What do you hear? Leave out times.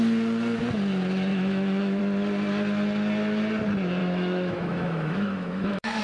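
Rally car engines driven hard on a closed stage, the note climbing and dropping with each gear change.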